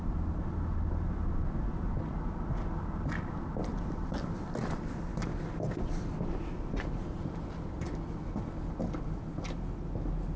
Berlin: Vermessungspunkt Friedelstraße / Maybachufer - Klangvermessung Kreuzkölln ::: 22.02.2013 ::: 02:44
Berlin, Germany, 22 February